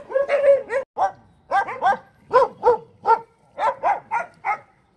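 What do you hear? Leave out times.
Laika puppies yapping in play: a quick run of about a dozen short, high barks, a pause.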